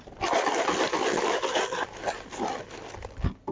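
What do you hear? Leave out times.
Hands mixing raw chicken wings with ice cubes in a plastic tub.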